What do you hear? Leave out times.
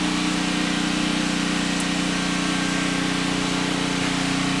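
Portable generator engine running with a steady drone.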